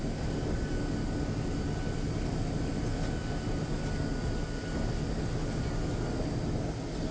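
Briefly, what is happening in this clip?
The four Wright R-3350 radial engines of a B-29 Superfortress running at taxi power, heard from inside the glazed nose: a loud, steady drone with a deep pulsing hum.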